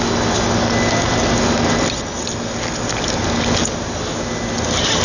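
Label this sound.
RC car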